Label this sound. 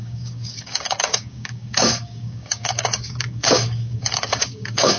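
airsoft gun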